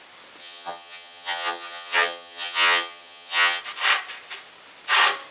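Short rough scraping strokes, about six of them, from a soft refractory brick being rubbed and slid across the cutoff saw's metal base.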